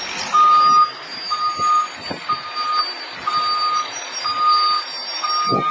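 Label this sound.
backup alarm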